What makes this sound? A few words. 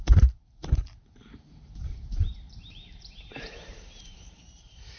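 thumps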